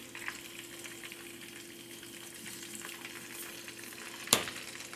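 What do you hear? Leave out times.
Melted butter faintly sizzling in a frying pan, over a steady low hum.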